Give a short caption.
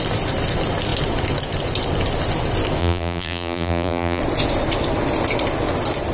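Batter-coated paneer cubes deep-frying in hot oil in a steel kadai: a steady sizzle with scattered small pops and crackles.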